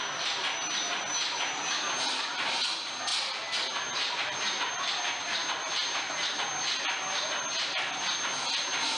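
A 17-ton Western 200 hp stationary engine running steadily, with a rapid, even beat.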